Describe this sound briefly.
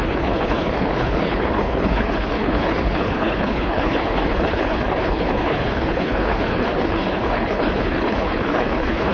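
Long freight train of autoracks and mixed cars rolling past, a steady rumble of steel wheels on the rails.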